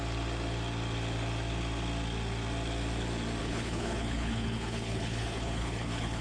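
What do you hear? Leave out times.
Boat motor running steadily at trolling speed, a constant low drone whose pitch does not change.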